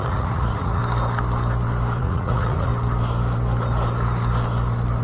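Fishing reel being cranked in a steady retrieve: a continuous low whirring hum with a regular low pulse from the turning handle.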